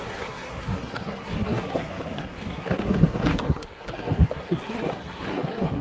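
Wind buffeting the microphone over water lapping against a kayak, with scattered light knocks and splashes.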